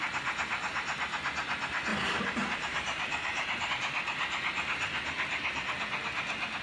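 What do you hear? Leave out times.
Märklin H0 model BR 75 steam tank locomotive's sound module giving quick, even steam chuffs as the train runs.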